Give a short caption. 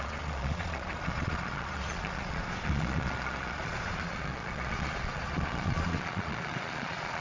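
Case IH 1455 XL tractor's six-cylinder diesel engine running under load while pulling a seed drill.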